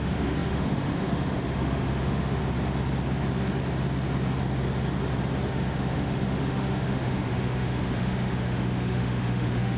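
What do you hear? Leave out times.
Cessna 152's four-cylinder Lycoming engine and propeller heard from inside the cockpit in flight: a steady drone over rushing airflow.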